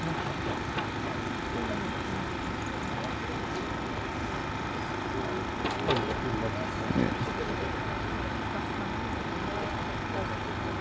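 Portable petrol generator running with a steady hum. A few brief, slightly louder sounds come just past the middle.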